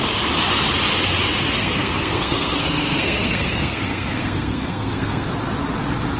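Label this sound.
waterfall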